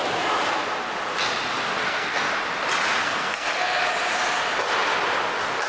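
Ice hockey game in a rink: a steady din with sharp knocks of sticks and puck against ice and boards, the clearest about one and two and a half seconds in.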